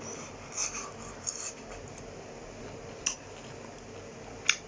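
Close-up chewing: quiet mouth sounds with a few short, sharp wet clicks, the loudest near the end.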